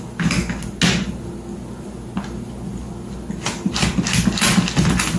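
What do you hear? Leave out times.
A cat pawing and batting at a lidded plastic storage bin: quick runs of taps and scrapes on the plastic in several bursts with short pauses between.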